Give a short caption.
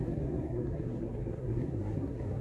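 Toyota Belta's 1KR 1.0-litre three-cylinder engine idling with a steady low rumble.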